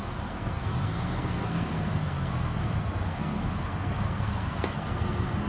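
Mobile truck crane's diesel engine running, revving up about a second in and holding the higher speed while the crane holds and shifts a suspended modular home section.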